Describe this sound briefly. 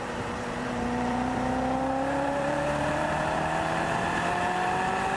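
Track car's engine under hard acceleration, its pitch climbing steadily through the revs several times and dropping back at each gear change.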